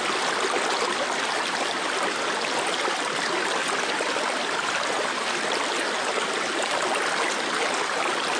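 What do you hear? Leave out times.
Running river water: a steady, unbroken rush of a stream flowing over rocks.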